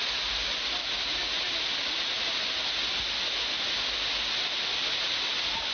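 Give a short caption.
Waterfall with water cascading over rock in a loud, steady rush.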